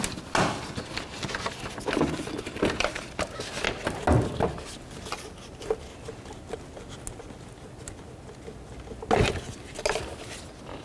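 Plastic air intake duct and rubber intake hose handled by gloved hands: a scatter of light clicks and knocks with some rustling, quiet for a few seconds in the middle, then a couple of louder knocks near the end.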